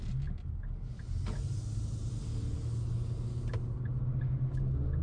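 Inside the cabin of a 2021 Infiniti QX50 (2.0-litre VC-Turbo four-cylinder) under way in eco mode: a steady low engine and road rumble that grows louder about five seconds in as the SUV accelerates. A light, regular ticking repeats about three times a second.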